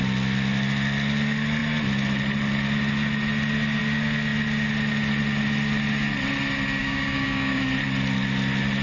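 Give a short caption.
Twin-cylinder road-racing motorcycle engine at race pace.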